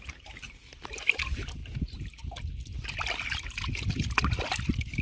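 River water sloshing and trickling around a fish net as it is lowered into the water beside a boat, with scattered small knocks.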